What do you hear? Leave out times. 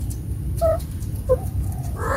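Domestic cats mating: a few short, faint cries.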